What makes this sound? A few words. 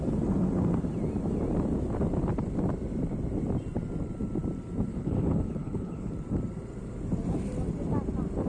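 moving vehicle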